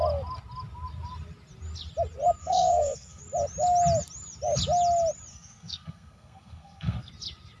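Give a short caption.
A dove cooing.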